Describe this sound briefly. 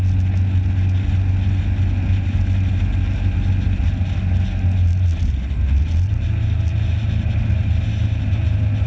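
Motorcycle engine running steadily at road speed, heard from a camera mounted on the bike.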